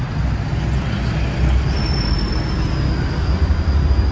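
Ride noise inside an open tuk-tuk taxi on the move: a heavy, fluctuating low rumble of engine and wind over the hiss of traffic. A faint high whine comes in about halfway through.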